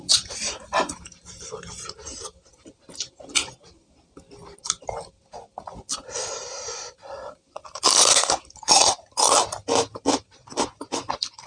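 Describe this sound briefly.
Close-up chewing of crunchy raw vegetables, raw bitter melon among them.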